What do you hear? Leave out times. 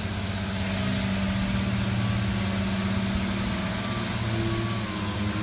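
A steady low mechanical hum like an idling engine, with an even hiss above it and no distinct knocks or changes.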